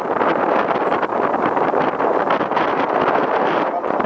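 Wind buffeting the microphone on an open boat at sea: a steady, loud rushing noise.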